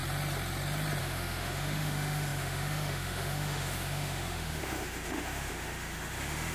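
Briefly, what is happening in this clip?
Tractor engine running steadily, its pitch wavering a little.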